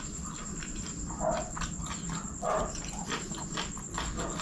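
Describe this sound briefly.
Close-miked chewing and lip-smacking of a person eating kottu roti by hand, full of short wet mouth clicks.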